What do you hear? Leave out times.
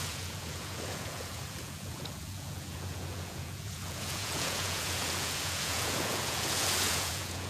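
Small waves breaking gently on a sandy beach.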